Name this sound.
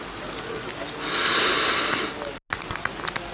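breathing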